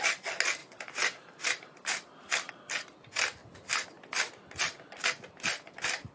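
Salt grinder being twisted, giving a steady run of short ratcheting, crunching grinds, about two to three a second, that stop near the end.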